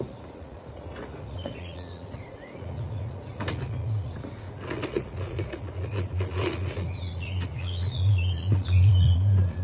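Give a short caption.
Birds chirping faintly, with scattered light knocks and clicks.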